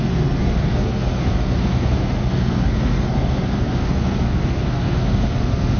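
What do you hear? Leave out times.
Light aircraft's engine and propeller droning steadily from inside the cockpit.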